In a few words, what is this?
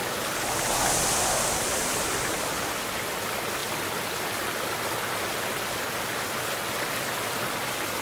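stream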